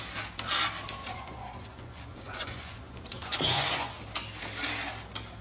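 Close-up chewing and biting on a whole chili-coated cooked octopus: wet mouth clicks and smacks, with one louder wet bite a little past halfway, over a low steady hum.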